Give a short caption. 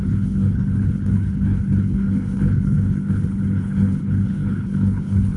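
Steady low motor hum throughout.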